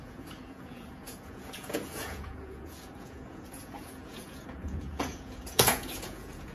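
A fabric softbox being handled and fitted onto its light stand: rustles and light knocks, with one loud sharp click near the end.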